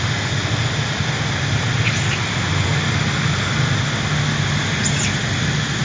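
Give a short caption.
Steady outdoor ambience of insects buzzing in a continuous even drone.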